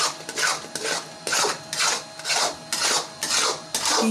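A spoon scraping and stirring thick egg halwa mixture around a metal pan, in rhythmic rasping strokes about twice a second.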